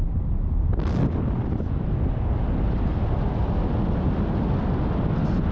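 Loud, steady rushing of wind and road noise in a moving car, buffeting the microphone. It swells sharply about a second in.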